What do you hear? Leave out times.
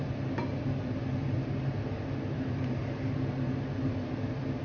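A few light clinks of a ladle against a steel pot and a ceramic bowl as soup is scooped and served, over a steady machine hum like a kitchen fan.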